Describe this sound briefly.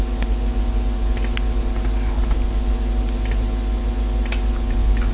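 Scattered computer mouse clicks and a few key presses, faint, over a steady low hum.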